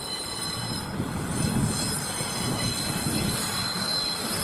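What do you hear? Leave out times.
Train rolling through the yard tracks with its wheels squealing, over a low rumble of running gear.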